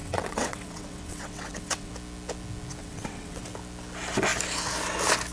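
Cardstock pieces being handled and turned around on a work surface: scattered light taps and clicks, then a louder rustling slide of paper about four seconds in.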